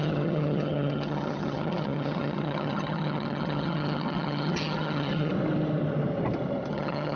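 Cummins M11 diesel engine of an ERF EC11 lorry running steadily, with one short sharp sound about four and a half seconds in.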